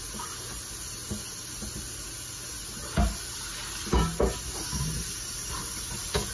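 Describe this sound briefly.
Pots and dishes being handled in a kitchen sink.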